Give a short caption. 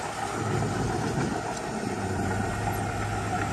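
Heavy diesel engine of earthmoving machinery running, its low drone shifting in pitch with load.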